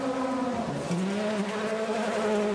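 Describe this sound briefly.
Rally car engine at high revs, the car passing close on gravel.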